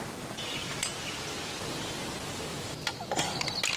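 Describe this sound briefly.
Sharp, irregular clicks and cracks of freshwater snail shells being handled while a twig pries the meat out of them.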